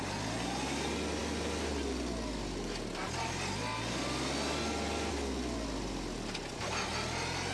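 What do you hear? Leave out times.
Kubota B2401 compact tractor's three-cylinder diesel engine revving up under way.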